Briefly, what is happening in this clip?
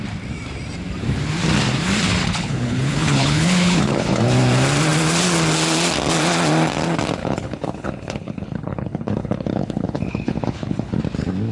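Rally cars driven flat out on a gravel stage: engines rev up and down through gear changes as the cars pass, with tyres scrabbling on loose gravel.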